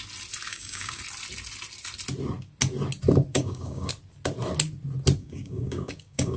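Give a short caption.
Water poured from a kettle into a frying pan of asparagus.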